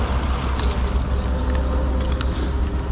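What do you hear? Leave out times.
Steady low outdoor rumble on the camera's microphone, with a few faint ticks and no clear event standing out.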